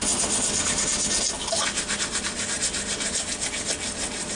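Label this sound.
toothbrush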